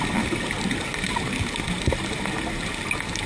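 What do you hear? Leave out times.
Underwater bubbling from a rebreather diver's vented breathing gas.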